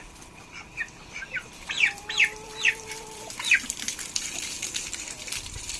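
A white turkey peeping over and over, a string of short high calls, while it is held and bathed under a garden hose; water splashes and runs in the second half.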